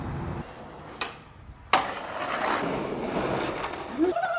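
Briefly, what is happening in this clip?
Skateboard wheels rolling on concrete.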